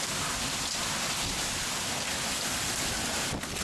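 Strong storm wind with heavy rain: a steady rushing noise, with gusts buffeting the microphone.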